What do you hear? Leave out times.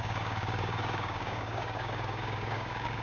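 Royal Enfield Himalayan's single-cylinder engine running at low, steady revs as the motorcycle is ridden slowly over a rocky off-road track.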